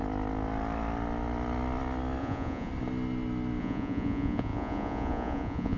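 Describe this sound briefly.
Motorcycle engine heard from on board, accelerating through the gears.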